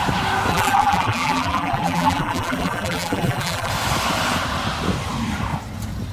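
Pickup truck tires squealing in a long, wavering screech as the truck spins donuts, with engine rumble underneath. The squeal fades about six seconds in.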